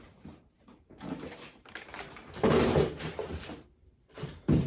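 Handling noise from a cardboard shoebox and its paper: irregular rustles and knocks, loudest about two and a half seconds in and again near the end.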